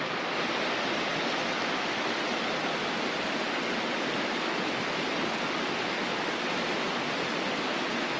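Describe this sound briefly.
Rushing water from a mountain stream or small waterfall, a steady, even rush that starts and stops abruptly.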